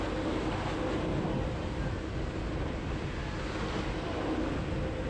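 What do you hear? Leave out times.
Speedboat running at speed: wind buffeting the microphone and the rush and hiss of the churning wake, over the steady hum of the boat's engines.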